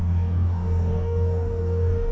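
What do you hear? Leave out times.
Diesel engine of a Bobcat skid-steer loader running steadily at a constant speed, with a steady high whine over the engine drone.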